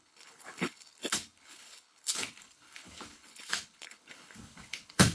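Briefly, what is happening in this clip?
Hands working wet straw-and-mud plaster.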